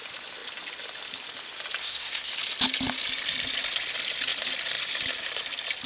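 Spring water trickling and burbling as it flows out, a steady hiss that grows louder about one and a half seconds in, with a few soft knocks in the middle.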